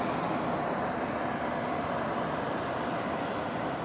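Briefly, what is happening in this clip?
KD55 diesel locomotive running steadily as it draws near hauling a train of tank cars, its engine growing louder as it passes.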